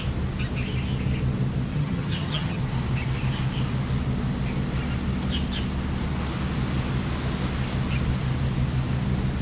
Birds singing, The sound of a distant fishing boat, Wind and Trees
Zoom H2n MS+XY